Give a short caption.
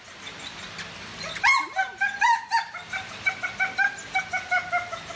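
Dogs whining and yelping in short pitched calls that bend in pitch.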